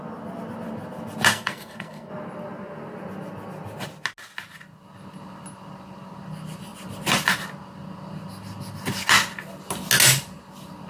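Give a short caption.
Kitchen knife slicing eggplant into thick rounds on a cutting board.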